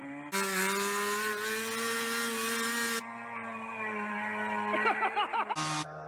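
Yamaha snowmobile engine in a go-kart running hard at high revs while the kart spins donuts on grass. The note holds fairly steady, with abrupt changes in tone a few times. About five seconds in comes a short burst of quickly rising and falling revs.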